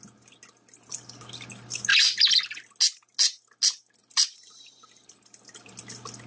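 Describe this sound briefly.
Budgerigar bathing in a flower-topped pet water fountain: irregular splashes and wing-flutters in the water, with the fountain's dripping trickle underneath.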